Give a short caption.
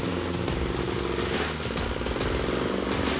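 Can-Am ATV engine running steadily at a low speed.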